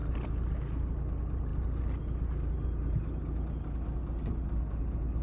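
Boat's outboard motor running steadily at low speed, a continuous low rumble with water and wind noise over it.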